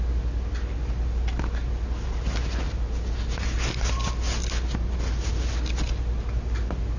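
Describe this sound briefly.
Hands handling terry-cloth wristbands and their cardboard tag.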